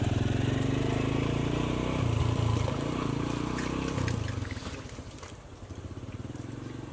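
An engine running with a fast, even throb, loud at first and fading away over about five seconds. After it has faded, faint scattered clicks remain.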